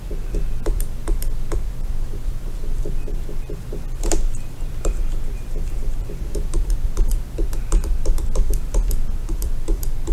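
Stylus pen tapping and stroking on a tablet's glass screen while erasing and shading, making many quick, irregular clicks, with one sharper tap about four seconds in.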